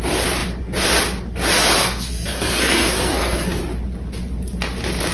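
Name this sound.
gym chalk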